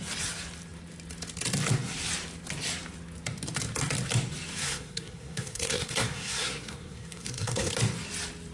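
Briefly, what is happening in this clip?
Sponge squeezed and scrubbed through a thick, damp powder paste in a stainless steel sink by rubber-gloved hands.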